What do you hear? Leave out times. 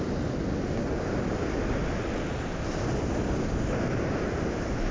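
Rough ocean surf breaking and washing up a sandy beach, a steady dense rush, with wind buffeting the microphone.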